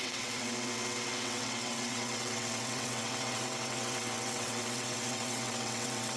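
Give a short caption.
TIG welding arc burning continuously, a steady electrical buzz with a hiss over it, with a few faint clicks, as filler rod is fed into a weld joining a fuel pump hanger rod to its flange.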